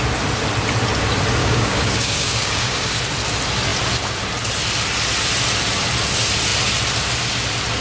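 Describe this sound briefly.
Hot oil in a wok sizzling steadily as battered eel deep-fries, with batter being drizzled into the oil to make crispy batter bits. The hiss swells several times when fresh batter hits the oil, over a steady low hum.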